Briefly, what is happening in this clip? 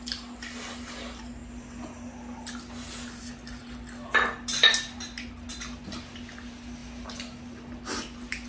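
Metal tongs and utensils clicking and scraping against ceramic plates and a grill pan, with chewing in between, over a steady low hum.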